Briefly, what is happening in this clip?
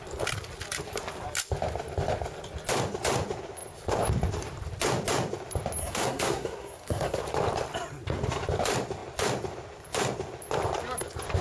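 AR-style rifle firing a string of shots, many in quick pairs.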